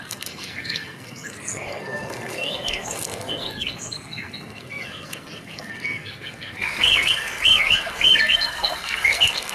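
Forest birds calling over a faint background hiss: scattered short chirps at first, then, from about halfway, a louder run of repeated rising-and-falling whistled calls.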